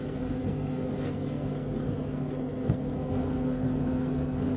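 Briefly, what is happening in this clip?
Steady electric kitchen-appliance hum made of a few steady low tones, over a pot of apple filling cooking on low heat.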